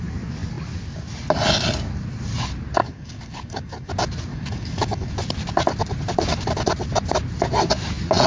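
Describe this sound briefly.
Food-preparation handling noise: scattered sharp taps and clicks of utensils, some in quick runs, with a few short scrapes.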